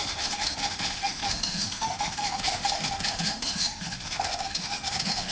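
Small wire whisk beating quickly against the inside of a metal saucepan, a rapid scratchy rattle of strokes while mixing a liquid glaze. It stops abruptly just before the end.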